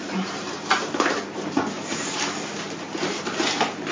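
Cardboard box flaps being pulled open by hand: a few short scrapes and rustles of cardboard, about a second in and again near the end.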